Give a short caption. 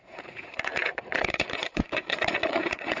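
Rustling, scraping and knocking from a GoPro camera carried on a moving dog, its housing jostled by the dog's movement. The noise is irregular and crackly.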